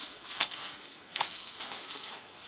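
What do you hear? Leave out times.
African elephant browsing on bush at close range: leaves rustling, with several sharp snaps and cracks of twigs and branches as it tears and chews foliage.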